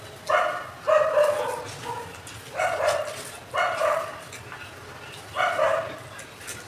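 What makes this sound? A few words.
dog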